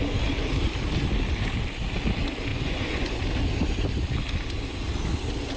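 Wind buffeting the microphone of a handlebar-mounted camera on a mountain bike descending a dirt trail, mixed with tyre noise on dirt and small clicks and rattles from the bike over bumps.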